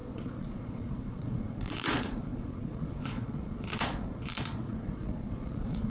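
Biting and crunching into pieces of spicy marinated raw crab (yangnyeom gejang) in its shell: a few sharp crunches, the loudest about one and a half seconds in and several smaller ones between two and a half and four and a half seconds in.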